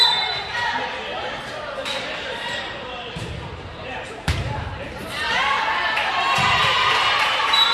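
A volleyball being struck during a rally, sharp hits echoing in a gym, the loudest about four and a half seconds in. Crowd voices swell after it.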